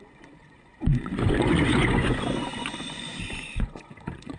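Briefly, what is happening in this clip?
Underwater water noise on a camera housing as a spearfisher swims over a reef.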